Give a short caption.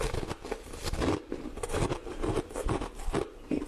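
Freezer frost and ice chunks being bitten and chewed.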